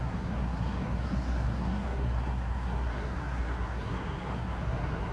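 Steady low hum with a faint hiss: continuous background noise with no distinct events.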